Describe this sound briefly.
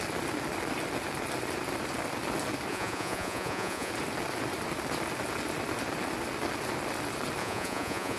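Steady monsoon-season rain falling, an even, unbroken hiss that neither builds nor eases.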